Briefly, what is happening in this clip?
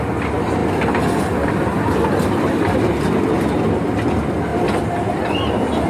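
Children's mini train amusement ride running round its circular metal track: a steady rumble and clatter of the small wheels on the rails, with scattered light clicks.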